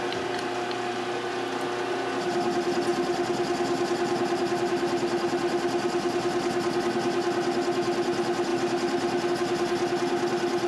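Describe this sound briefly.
Metal lathe running with a steady whine while a boring bar cuts inside eccentrically chucked steel tubing.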